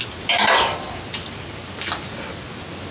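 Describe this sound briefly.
Stainless steel divided plate and its small steel bowls clinking as food is scooped from them, in a string of sharp, irregular clinks.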